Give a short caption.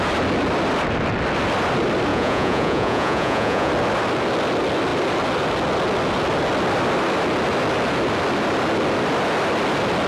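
Freefall wind rushing over a camera microphone: a loud, steady blast of wind noise.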